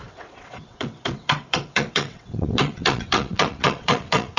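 Hammer driving nails through a PVC soffit board into timber supports: sharp, evenly spaced blows about four a second, starting about a second in, with a short pause about halfway.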